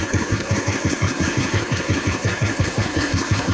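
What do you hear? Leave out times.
Royal Enfield Bullet 350's single-cylinder four-stroke engine idling.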